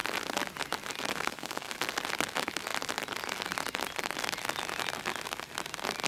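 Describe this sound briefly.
Rain pattering steadily, a dense crackle of many small drops.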